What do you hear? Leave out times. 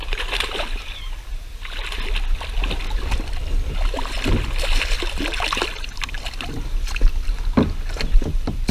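A hooked bass splashing and thrashing at the surface beside a kayak while it is fought to the boat, with water sloshing against the hull.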